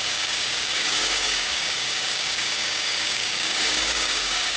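Ford Duratec HE four-cylinder engine running with its accessory belt off the crankshaft pulley, rising briefly in revs twice. It runs smoothly with no knock, which shows that the knock came from the belt-driven pulleys and not from inside the engine.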